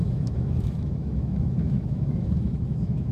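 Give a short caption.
Cabin noise of an Airbus A330 on its takeoff roll, heard from a seat over the wing: a loud, steady low rumble from the engines at takeoff power and the aircraft running down the runway.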